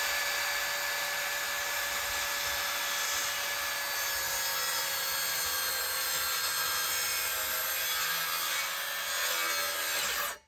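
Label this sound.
drill and miter saw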